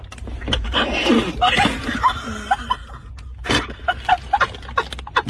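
Young women laughing and shrieking, in a run of short, high squeals and yelps.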